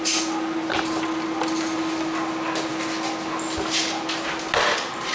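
Computer case being turned around on a countertop: a few knocks and bumps, the loudest near the end, over a steady hum.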